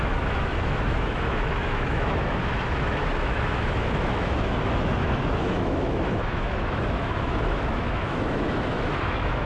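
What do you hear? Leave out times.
Wind rushing and buffeting over the microphone while riding a Nami Burn E electric scooter at cruising speed: a loud, steady rumbling rush, with a faint steady tone underneath.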